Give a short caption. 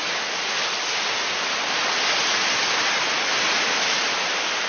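Ocean surf breaking and washing over black lava rocks: a steady hiss of rushing water that swells and eases as the waves come in.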